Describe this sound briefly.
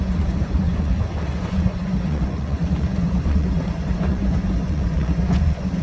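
Motorboat engine running steadily, a low even hum.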